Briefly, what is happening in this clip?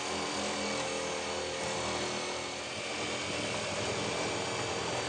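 Oscillating multi-tool cutting through half-inch cement board. It runs loudly in three long stretches.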